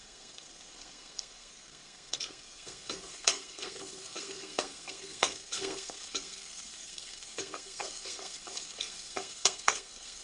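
Chopped onion sizzling in hot oil in a wok. From about two seconds in until near the end, a spatula scrapes and knocks against the pan as the mixture is stirred.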